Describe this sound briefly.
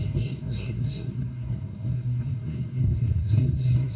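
Outdoor ambience.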